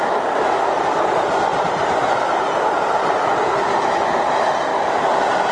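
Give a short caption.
Steam locomotive chime whistle, from the A1 Pacific 60163 Tornado, sounding two long blasts on two pitches.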